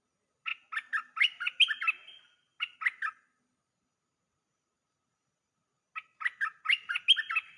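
Caged decoy merbah lekir bulbul calling: two phrases of rapid, sharp chattering notes, the first about half a second in and the second near the end, with a pause between.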